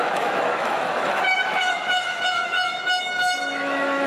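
Stadium crowd noise with a fan's horn blown in the stands: one long steady note from about one and a half seconds in, with a second, lower note joining near the end.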